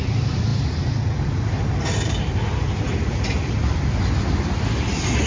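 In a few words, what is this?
freight train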